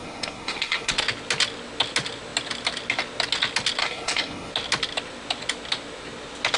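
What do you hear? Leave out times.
Typing on a computer keyboard: faint, irregular keystrokes, some sharper than others, over a low steady hiss.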